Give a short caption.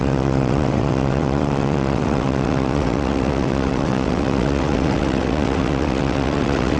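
Biplane's piston engine and propeller running steadily in cruising flight, a constant drone with a hiss of rushing air, heard from a camera mounted out on the wing.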